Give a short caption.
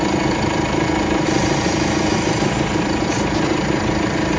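Farm tractor engine running steadily at a constant speed while the front-end loader holds a round hay bale.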